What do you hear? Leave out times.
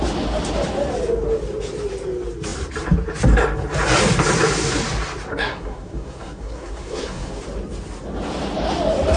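Wind gusting and whistling outside the house, rising and falling in waves, with two sharp knocks from storage bins being set into a cube shelf.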